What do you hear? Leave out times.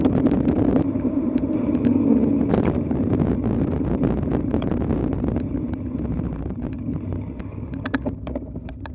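Mountain bike rolling fast along a forest road, heard from the bike: a steady hum of the tyres on the tarmac mixed with rushing wind and small rattles over the bumps.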